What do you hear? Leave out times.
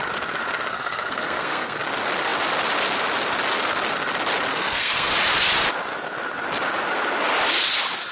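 Steady drone of a small propeller aircraft's engine heard inside the cabin.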